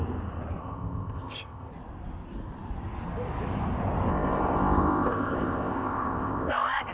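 A car passing along the street, its engine and tyre noise swelling about halfway through and then fading, over steady traffic background. A brief voice is heard near the end.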